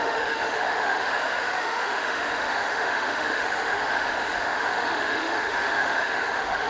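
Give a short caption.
An Intercity passenger train of coaches running past on an electrified line.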